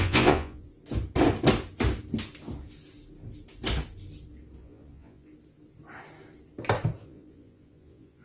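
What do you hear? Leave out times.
Knocks, clatters and scraping as the dark panel of a wood-framed PC case is handled and fitted back into place, in irregular clusters.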